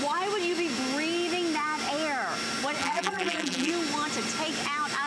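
Continuous talking over a steady hum from a vacuum cleaner running with its brush nozzle against an air purifier's filter, cleaning out the trapped dust.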